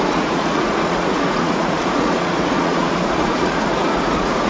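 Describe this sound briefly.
Steady rush of river water flowing over a shallow gravel bed.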